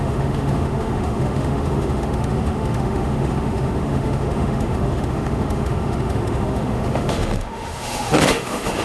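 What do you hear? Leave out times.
Steady road and engine noise inside a moving car's cabin, recorded by a dashcam.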